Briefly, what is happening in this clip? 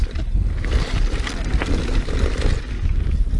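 Wind buffeting the action camera's microphone at speed as a mountain bike descends a dirt trail, with a constant rough rumble of tyres and bike over the ground and irregular louder surges.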